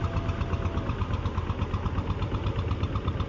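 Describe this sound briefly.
Kubota tractor's engine running steadily under load with a fast, even chug, towing a loaded platform through floodwater.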